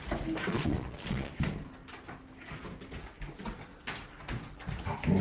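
Siberian husky puppies and adult huskies playing: scattered short yips and whines, with claws clicking on the hard floor.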